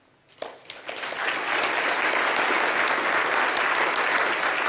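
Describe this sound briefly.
Audience applauding.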